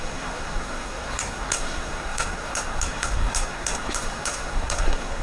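Computer keyboard keys pressed one after another: about a dozen sharp, separate clicks, roughly three a second, starting about one and a half seconds in.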